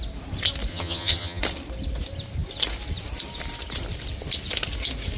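Hand pruning shears snipping durian branches: a series of sharp clicks, about one every half second, with a short pause in the middle.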